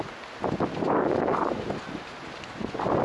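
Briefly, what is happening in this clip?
Wind buffeting the microphone of a camera on a moving rider, coming in two gusts.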